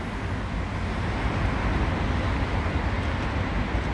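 Steady city traffic noise: an even rumble from surrounding streets, strongest in the low end, with no distinct events.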